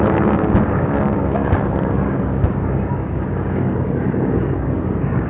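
Piston-engine propeller aircraft flying past overhead: a steady low engine drone, with a few faint sharp clicks in the first few seconds.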